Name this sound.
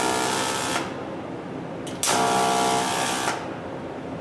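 MIG welder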